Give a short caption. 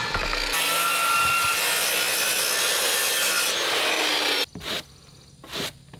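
Corded circular saw cutting across rough-sawn wooden floor boards.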